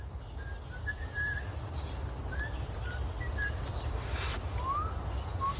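A man whistling softly: short, scattered single notes, a few of them sliding upward, over a steady low outdoor rumble.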